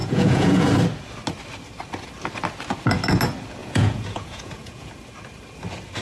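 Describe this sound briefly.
Kitchen things being handled while cream is measured out.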